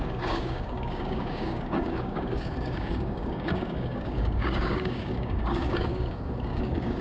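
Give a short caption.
Mountain bike ridden over rough ground.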